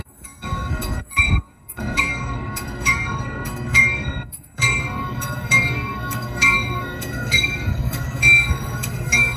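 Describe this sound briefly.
Metra bilevel commuter train running through a grade crossing.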